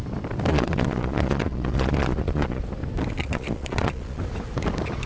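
Strong gusty wind buffeting the microphone: a loud low rumble broken by rapid, irregular blasts.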